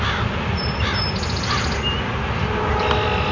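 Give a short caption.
A train passing close by: a steady, heavy rumble of wheels on rails that lasts throughout.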